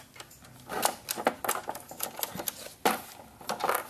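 Small plastic body-part pieces set into the recesses of a plastic doctor operation game board, making irregular light clicks and taps, with a louder knock about three seconds in.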